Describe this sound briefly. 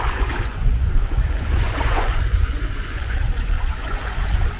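Wind rumbling on the microphone over small waves washing onto a sandy beach.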